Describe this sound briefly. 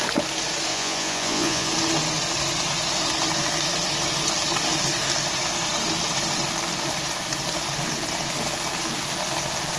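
Potatoes frying in oil in a nonstick pan, sizzling.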